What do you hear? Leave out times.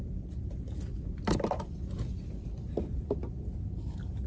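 Paperboard takeout box being unfolded and handled, with crinkling, scraping and a few sharp clicks, as a block of rice is tipped out of it onto a paper plate.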